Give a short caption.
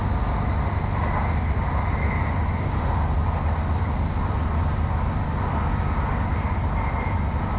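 Airport Rail Link electric train running at speed, heard from inside the carriage: a steady low rumble with wheel and track noise.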